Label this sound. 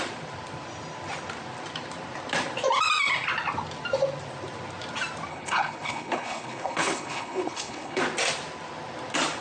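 plastic bottle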